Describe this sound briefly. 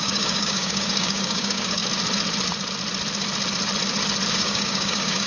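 Home-built micro lathe running under power, its belt-driven electric motor turning the spindle: a steady mechanical whir over a constant hum.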